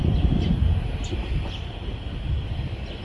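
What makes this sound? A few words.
bird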